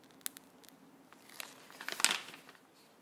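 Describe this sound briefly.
Soft crackling and tearing of cupcake sponge as a metal cupcake corer cuts and scoops out the centres, with the crinkle of a plastic piping bag squeezing custard cream into the hollows.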